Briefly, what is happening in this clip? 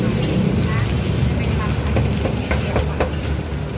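Busy street-stall ambience: a steady low rumble of traffic with background chatter, and scattered short clicks and knocks of handling at the counter.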